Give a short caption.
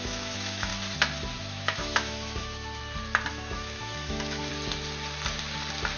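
Sliced beef and onion sizzling in a nonstick frying pan as a spatula stirs them, with a few sharp clacks of the spatula against the pan.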